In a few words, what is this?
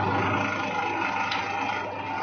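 band saw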